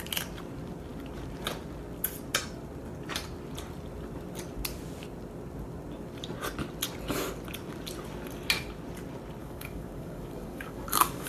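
Close-up eating of boiled seafood: chewing and biting, with scattered sharp clicks and smacks from peeling and eating the crab and shrimp, the loudest cluster near the end.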